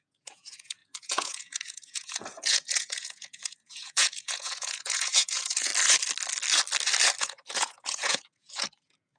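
Plastic wrapping on a box of trading cards being torn open and crinkled. It comes as irregular rustling tears, densest and loudest from about halfway through, then stops, with one short last rustle near the end.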